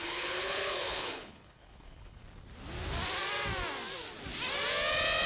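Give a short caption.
X8 octocopter FPV cinelifter's Brotherhobby motors and Master Airscrew propellers whining, the pitch rising and falling with throttle.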